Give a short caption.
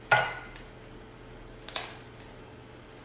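King crab legs being cracked and eaten, with dishes and utensils clinking.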